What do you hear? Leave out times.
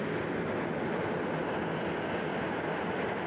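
Boeing 737-800's CFM56-7B turbofan engines running at taxi power close by.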